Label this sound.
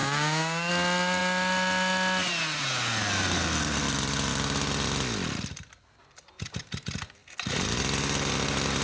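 brush cutter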